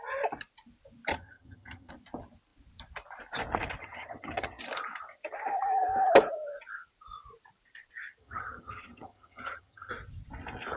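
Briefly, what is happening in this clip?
Electric mountain bike ridden along a dirt singletrack: uneven bursts of rattling and clicking from the bike and its tyres over the trail, coming and going.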